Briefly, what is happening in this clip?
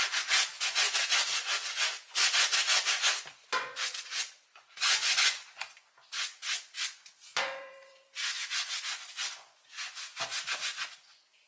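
A stiff plastic scrub brush scrubbing soapy rubber slides in a stainless steel sink, in runs of fast back-and-forth strokes with short breaks between them.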